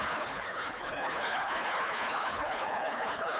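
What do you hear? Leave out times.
Audience laughter, a dense crowd laughing without single voices standing out, in two stretches.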